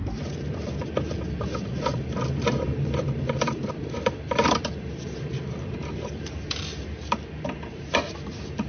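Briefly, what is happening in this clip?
Small electric screwdriver running steadily as it backs out the inverter's cover screws.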